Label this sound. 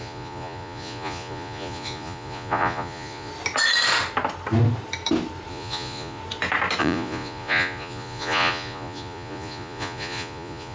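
tableware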